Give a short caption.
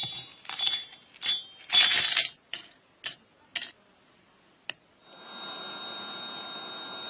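Short pieces of copper pipe dropping and clinking against each other in a run of bright metallic clatters and single clinks.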